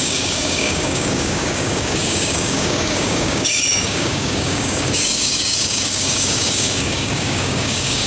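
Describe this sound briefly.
Freight train's autorack cars rolling past at a level crossing, wheels clacking over the rail joints with high-pitched wheel squeal.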